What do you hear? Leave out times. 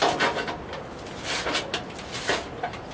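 A hand tool scraping along a long board in short strokes, about a dozen of them in uneven groups, each a quick rasp.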